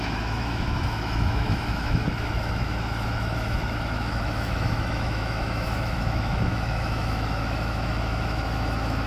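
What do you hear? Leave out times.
JCB 3DX backhoe loader's diesel engine running while the backhoe works.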